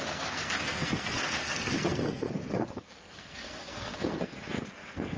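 B-double semi-trailer truck passing close by, its engine and tyre noise filling the first three seconds, then dropping away suddenly. Wind buffets the microphone in irregular gusts after that.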